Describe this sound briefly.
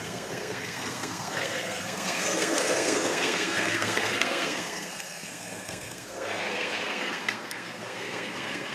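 Model GWR 56xx tank locomotive running on the layout's track.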